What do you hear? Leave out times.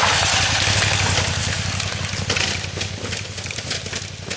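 KTM off-road motorcycle engine running on a dirt track.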